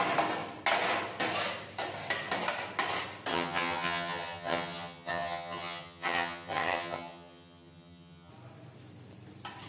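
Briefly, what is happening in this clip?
Two flat metal kottu blades chopping rapidly on a steel griddle, a fast clattering run of metal strikes as chicken kottu roti is chopped and mixed.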